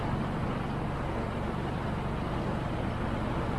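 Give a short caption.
Motorboat engine running steadily under way, a low even drone.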